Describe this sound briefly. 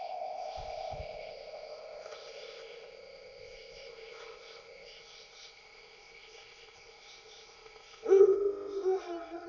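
Two long wolf howls.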